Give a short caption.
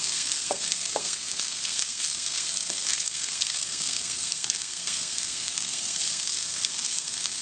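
Diced vegetables and shredded chicken sizzling in a hot pan as they are stir-fried, with the spatula scraping through them. Now and then there is a sharp tick of the spatula against the pan.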